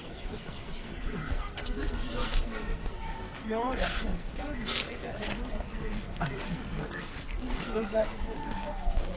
Nedělní rušné odpoledne na Skalce s oblíbeným bufetem. Skala je poutní místo nad Mníškem s barokním kostelíkem sv. Máří Magdaleny, bývalým klášterem, poustevnou a křížovou cestou, kam jezdí často výletnící z Prahy i z okolí. Kdysi tudy vedla Zlatá stezka, v zimě sem jezdí běžkaři z hřebenové červené trasy po hřebenech Brd. Z Řevnic sem vede historicky třetí nejstarší turistická značená cesta Klubu českých turistů v Čechách.